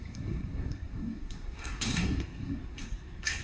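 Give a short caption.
Irregular metallic clicks and taps of a wrench and hardware being worked at the rear axle of a Cyrusher XF800 fat-tire e-bike's hub-motor wheel, over low handling noise.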